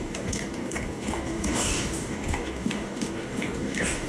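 Golden retriever licking and smacking its lips: faint, irregular small wet clicks.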